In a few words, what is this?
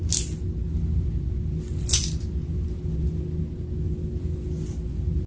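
plastic bag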